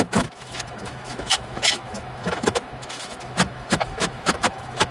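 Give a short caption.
Irregular clicks, knocks and light clatter of a metal storage cabinet's panels and parts being handled during assembly, over a faint steady hum.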